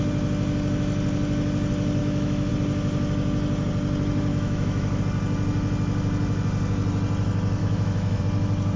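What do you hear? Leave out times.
Front-loader tractor's engine running steadily, heard from inside the cab as the tractor moves slowly.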